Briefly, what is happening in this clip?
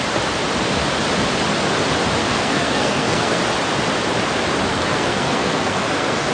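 Steady, even rushing hiss that does not change, like static or a constant flow of water, with no distinct events.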